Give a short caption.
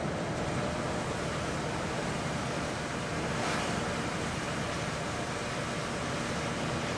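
Steady road and engine noise of a moving vehicle heard from inside.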